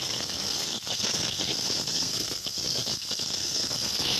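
Green chillies, garlic and cumin seeds sizzling in hot oil in a frying pan: a steady hiss with a few small crackles and pops.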